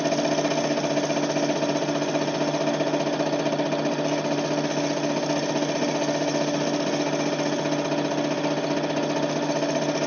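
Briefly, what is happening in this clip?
Super 8 film projector running steadily, its motor and film mechanism making a constant mechanical whirr with a few steady tones.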